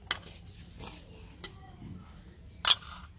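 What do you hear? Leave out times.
Metal spoon clinking against clay bowls while yogurt is spooned onto rice: a few sharp clinks.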